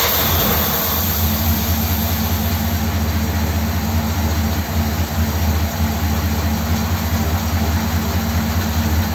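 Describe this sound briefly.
1957 Ford Thunderbird's Y-block V8 running steadily at idle while its carburettor is adjusted by hand.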